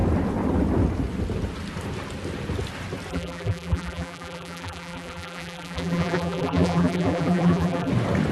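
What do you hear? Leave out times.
Rain falling with thunder rumbling.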